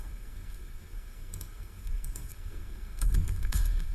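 Keystrokes on a computer keyboard: a few scattered key clicks, then a louder quick run of keypresses about three seconds in, over a low steady hum.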